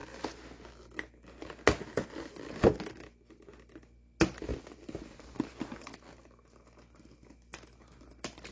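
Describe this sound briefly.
Action-figure packaging being handled: cardboard and plastic crinkling and rustling while the ties holding the figure to its backing are snipped and pulled free. Scattered sharp clicks and snaps.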